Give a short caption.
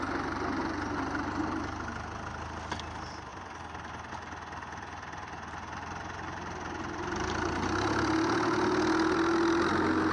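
Fiat 640 tractor's diesel engine running steadily while pulling a tine cultivator through dry soil.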